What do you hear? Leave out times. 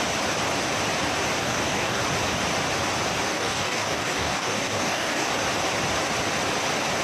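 Waterfall pouring into a pool: a steady, unbroken rush of water.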